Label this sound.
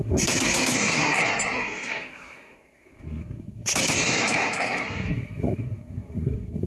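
automatic rifle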